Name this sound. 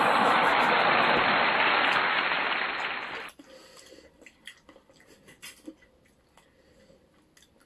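applause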